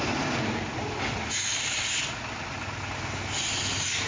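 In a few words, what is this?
dump truck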